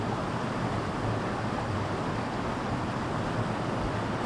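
Steady rushing of river water running over a rocky rapid.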